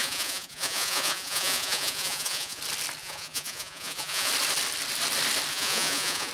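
Clear plastic bag crinkling and rustling as it is pulled off a vacuum cleaner's power head. The crackles are continuous and grow loudest about two-thirds of the way through.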